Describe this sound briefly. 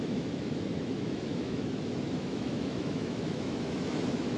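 Steady wind and surf at the shore, the wind rumbling on the microphone, with no change in level throughout.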